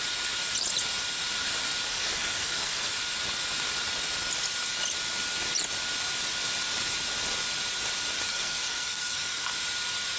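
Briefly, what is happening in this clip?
Hand-held shower running steadily, a hiss of water spraying in a stall shower, with a few light knocks and clicks.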